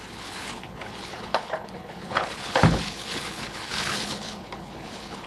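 Plastic packaging wrap rustling and crinkling as it is pulled off a kick drum shell, with a few small clicks and one dull, low thump about two and a half seconds in.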